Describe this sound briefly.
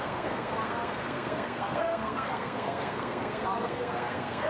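Indistinct voices of many people talking at once, a continuous babble with no clear words.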